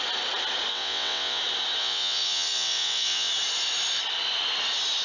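Electric miter saw running at full speed with a steady high whine as its blade is brought down through a bamboo pole. Near the end the motor is released and the blade winds down with a falling whine.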